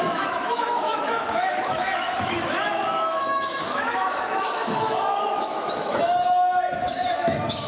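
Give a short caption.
Gymnasium sound during a basketball game: continuous indistinct crowd voices, with a basketball bouncing on the hardwood floor.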